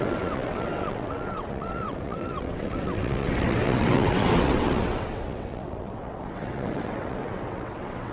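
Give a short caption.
Ocean surf on a beach: waves breaking and washing up the sand.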